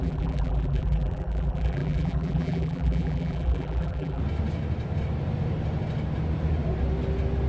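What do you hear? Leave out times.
Scania L94UB city bus under way, its diesel engine droning and its ZF Ecomat automatic gearbox whining.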